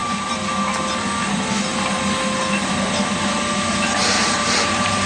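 Steady mechanical hum with a low drone and a few fixed tones, and a brief soft rustle about three and a half seconds in.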